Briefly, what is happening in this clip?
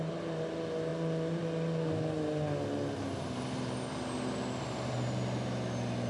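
Dodge Ram's Cummins turbodiesel under full load pulling a sled.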